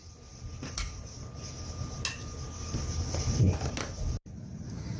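A few light clicks and knocks, about a second apart, from paint tubes and a palette knife being handled on the palette and table, over a steady hiss.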